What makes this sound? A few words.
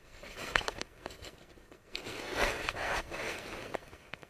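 fishing cast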